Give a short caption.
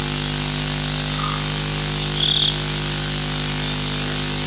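Frogs calling at the waterhole at night.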